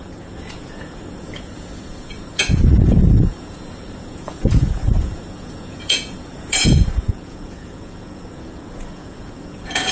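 A few dull knocks and short sharp clinks of kitchenware on a cooking pot as salmon heads are put into simmering fish pepper soup, the loudest knock about two and a half seconds in.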